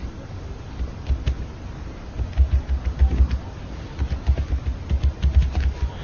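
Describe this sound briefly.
Computer keyboard typing: short runs of quick keystrokes with brief pauses between them.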